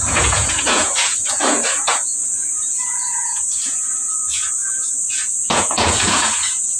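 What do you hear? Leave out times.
Gloved punches landing on a hanging heavy bag in irregular flurries of sharp thuds.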